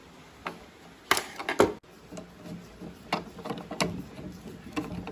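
A few sharp metallic clicks and knocks from the mechanism of an old sewing machine being handled, the two loudest about a second and a half and one and a half seconds in.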